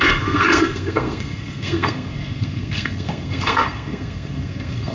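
Metal dishes and pans clinking and knocking as they are handled: two loud clatters in the first second, then a few lighter clinks spaced about a second apart.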